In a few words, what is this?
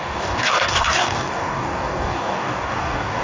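songbird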